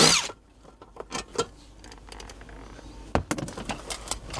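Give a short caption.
Ridgid cordless impact driver hammering on seat-mount bolts in short bursts.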